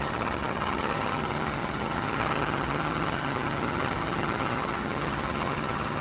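Small electric motor and gears of a homemade toy tractor running steadily as it drives, a fast even buzz with a whir.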